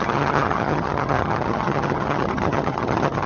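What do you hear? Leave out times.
Steady rush of road and wind noise from a car driving along a street, rising and falling a little, with no distinct events.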